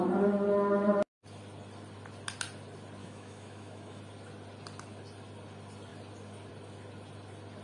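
A drawn-out voice breaks off sharply just over half a second in, giving way to a steady low hum and faint bubbling hiss from aquarium air pumps and filters, with a couple of small clicks about two seconds in.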